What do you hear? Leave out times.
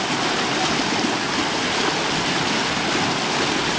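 River water rushing over rocks in a small rapid, a steady rush of whitewater.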